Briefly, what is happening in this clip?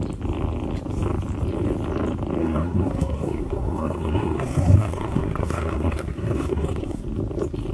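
Mother cat purring faintly and steadily while her kittens nurse.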